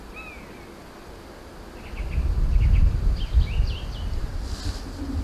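Small birds chirping in short, high notes around a woodland, with a low rumble on the microphone setting in about one and a half seconds in and becoming the loudest sound.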